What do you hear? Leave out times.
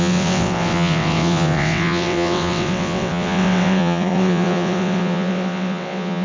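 Rally car engine running hard on a gravel special stage.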